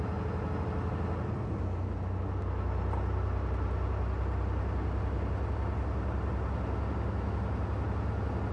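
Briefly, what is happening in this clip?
Heavy truck cruising at highway speed, heard from inside the cab: a steady engine drone with tyre and road noise.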